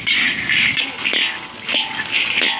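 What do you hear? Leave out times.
Perforated metal skimmer stirring and scraping dry-roasting peanuts around a wide metal kadai, the nuts rattling and clinking against the pan in repeated irregular strokes.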